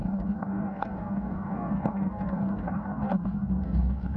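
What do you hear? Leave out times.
Steady road traffic of cars and trucks close by, with a constant low drone and wind rumble on a bike-mounted camera's microphone.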